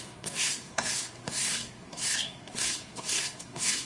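Sticky lint roller rolled back and forth over a fleece hoodie: a crackling, rasping stroke about twice a second as the adhesive sheet peels off the fabric.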